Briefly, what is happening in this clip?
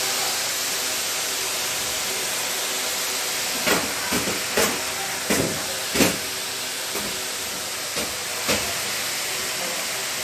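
Steady hissing of the coach's air conditioning.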